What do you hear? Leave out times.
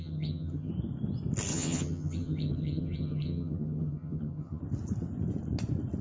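Stick-welding arc crackling steadily as a stainless-steel electrode builds up weld on a motorcycle kick-start lever.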